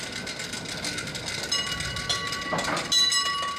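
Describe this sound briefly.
A hand-pushed steel railway turntable rotating on its track.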